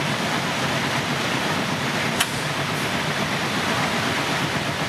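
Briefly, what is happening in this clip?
Posimatic EV5000 twin-head liquid filling machine running, with its conveyor and suction filling nozzles making a steady mechanical noise.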